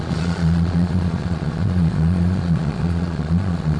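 Steady low rumble of a truck engine idling, heard from inside the cab.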